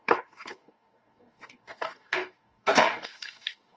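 Foil-wrapped trading card packs being handled and set down on a tabletop: a series of short crackles and taps in clusters with quiet gaps between.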